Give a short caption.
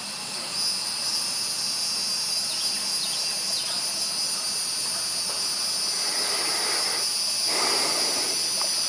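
Steady, high-pitched chorus of insects buzzing and trilling.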